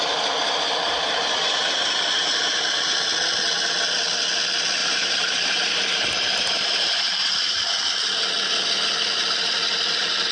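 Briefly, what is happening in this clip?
Diesel engine sound from a sound-equipped HO scale model of a GE ES40DC locomotive, running steadily as the model moves.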